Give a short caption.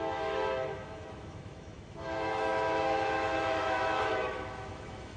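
Locomotive air horn sounding a series of blasts, mostly long with one short one, growing louder as the train nears the level crossing: the grade-crossing warning signal. A steady low rumble of the approaching train runs underneath.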